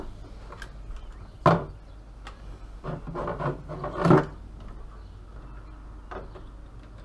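Knocks, clicks and rubbing of a water cooler's tubing and pump block being handled inside a desktop PC case: a sharp knock about one and a half seconds in, a run of knocks and scraping around three to four seconds in ending in the loudest knock, and light clicks between.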